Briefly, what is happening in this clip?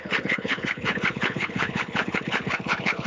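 Small petrol engine running a belt-driven chaff cutter, whose spinning bladed flywheel chops green fodder stalks in a fast, even rhythm over the engine's steady running.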